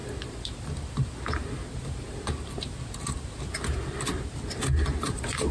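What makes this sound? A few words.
small parts handling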